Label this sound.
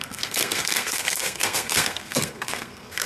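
snack bag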